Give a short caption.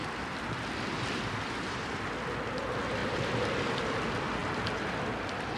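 Steady wind and choppy water noise.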